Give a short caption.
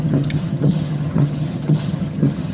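Cabin sound of a 2013 Chevrolet Volt rolling slowly with propulsion power reduced.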